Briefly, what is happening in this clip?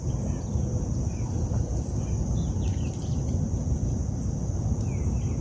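Outdoor ambience: a steady low rumble, a constant high-pitched insect drone, and scattered faint bird chirps.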